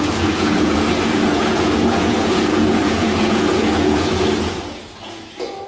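Exeloo public toilet flushing, set off by the push-plate on the wall: a loud, steady rush of water through the stainless-steel pan that dies away about five seconds in.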